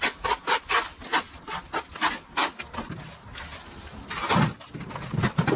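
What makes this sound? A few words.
rake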